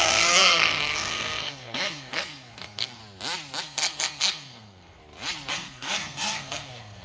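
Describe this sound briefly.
Two-stroke gas engine of a Taylor RC 71 Supreme RC car revving in repeated bursts, its pitch rising and falling with the throttle.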